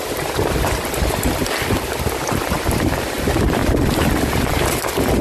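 Wind buffeting the microphone in uneven gusts, over a fine patter of falling sleet.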